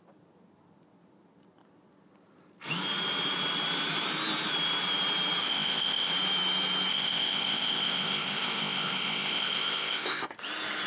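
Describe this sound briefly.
Power drill with a long extension and spade bit boring through wooden roof boards.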